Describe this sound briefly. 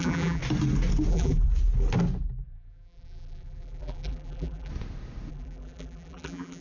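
Sheet of reflective insulation crinkling and rustling as it is handled and pushed into a toaster oven's metal body, in bursts after a quiet start, with scattered knocks. Later comes a heavy low rumble and more rustling, the loudest part, as the oven is handled on the desk.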